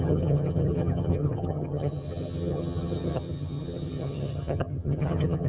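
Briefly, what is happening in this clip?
Scuba diver breathing through a regulator underwater.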